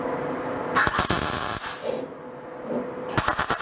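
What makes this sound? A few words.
MIG welder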